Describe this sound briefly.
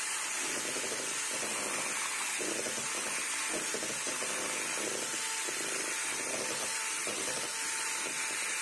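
Electric hand mixer running with its twin beaters in a stainless steel bowl, beating flour into cake batter.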